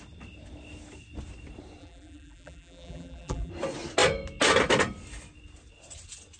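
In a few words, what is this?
cast-iron pan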